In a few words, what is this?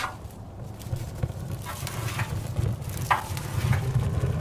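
traffic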